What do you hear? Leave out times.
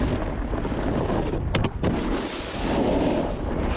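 Snowboard riding on snow: wind rumbling on the microphone while the board's edges scrape and hiss through turns, in surges that come and go.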